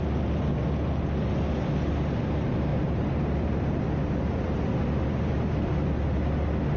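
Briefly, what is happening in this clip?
A steady low engine drone under loud, rushing noise.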